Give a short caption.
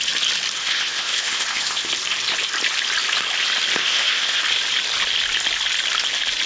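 Whole seasoned fish deep-frying in hot oil in a steel wok: a steady sizzle full of crackling and popping. It starts as the first fish goes into the oil, and it runs on while more fish are added.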